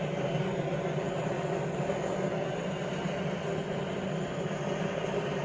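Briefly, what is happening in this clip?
Handheld butane blowtorch on a gas canister burning steadily.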